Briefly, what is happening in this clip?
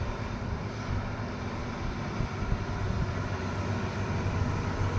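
Heavy diesel goods trucks passing close by on a highway.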